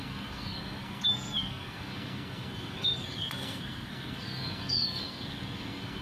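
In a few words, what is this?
fish splash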